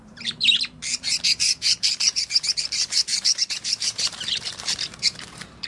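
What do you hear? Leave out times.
Budgerigars calling in rapid strings of short, chattering calls as two of them scuffle over a hen.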